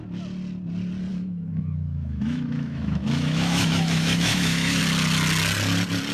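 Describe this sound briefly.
Rally 4x4's engine running hard at high revs.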